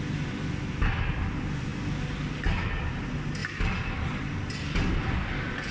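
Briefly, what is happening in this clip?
Forging hammer striking red-hot steel.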